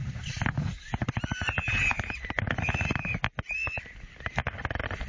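Log flume boat being carried up the lift conveyor: rapid, irregular clattering and knocking over a low rumble, with a few short high squeals in the middle.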